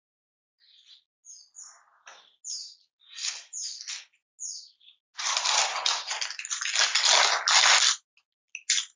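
Parchment paper lining a small paper box crinkling loudly for about three seconds, midway through, as a toasted brioche sandwich is pushed down into it, with a brief crinkle again near the end. Before that there are only a few faint, short high ticks and rustles.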